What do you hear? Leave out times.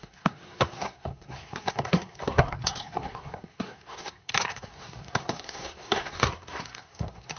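Handling sounds from a cardboard shipping box and its contents.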